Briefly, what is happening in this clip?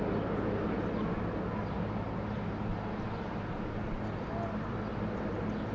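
Sikorsky VH-3D Sea King helicopter flying in low to land, its rotor and twin turbine engines making a steady low drone that grows a little louder as it comes closer.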